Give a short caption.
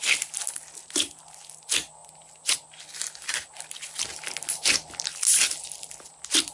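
Pink glossy slime studded with small beads being squeezed, folded and stretched by hand, giving irregular sticky clicks and pops.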